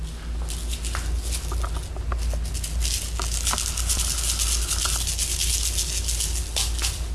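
Light, irregular pattering and scratching from kittens playing with a wand toy on a tile floor, busier from about two and a half seconds in, over a steady low hum.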